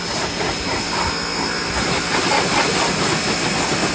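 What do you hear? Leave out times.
Hyundai HYB80 electric pressure washer running, its jet of water hissing steadily against the car's bodywork.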